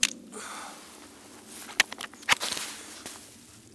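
Handling noise as a caught pike is lowered back into the water by hand: one sharp click or knock near the start and two more about half a second apart around the middle, each followed by a short rustle of dry bankside grass.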